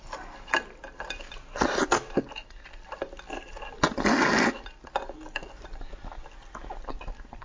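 Eating a whole swimming crab: sharp cracks and clicks of shell being broken, with a loud slurp about four seconds in as the meat and roe are sucked from the body.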